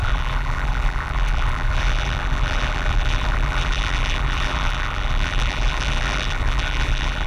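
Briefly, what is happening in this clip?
Wind buffeting the microphone of a camera on a moving road bike: a steady low rumble, with the hiss of the tyres rolling on asphalt.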